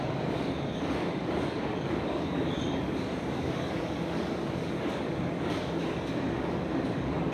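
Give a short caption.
New York City subway train of R62A cars running along the platform: a steady, loud rumble of wheels on rail, with a few sharp clicks over the rail joints and brief faint wheel squeals.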